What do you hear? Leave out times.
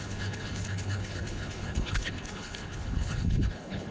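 A dog walking, heard through a camera on its collar.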